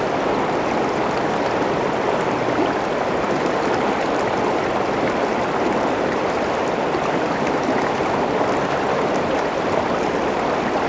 River Drava near Varazdin - River flowing
Sounds of river Drava stream. Recorded with Zoom H2n (MS, on a small tripod near the sound source).